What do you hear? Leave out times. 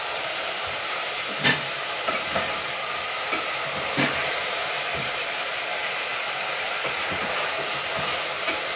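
Pots, lids and utensils clinking and knocking now and then over a steady hiss.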